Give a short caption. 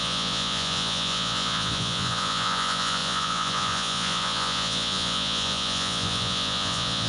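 Small farm tractor's engine running steadily while it drives a grass mulching machine through vineyard grass. The sound is constant.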